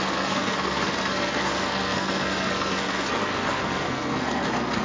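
Farm tractor's engine running steadily at its top road speed of about 40 km/h, with the engine note shifting a little past halfway through.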